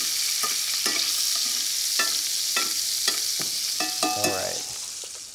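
Halibut fillets sizzling in hot foaming butter in a cast iron skillet while the butter is spooned over them, with a few light clinks of the metal spoon against the pan.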